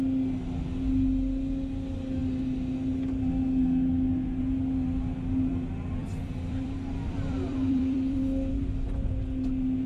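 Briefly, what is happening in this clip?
Volvo excavator running steadily under load, heard from inside its cab while digging sand and swinging loads to a dump truck. A constant engine hum, with whines that rise and fall a few times as the boom and bucket move.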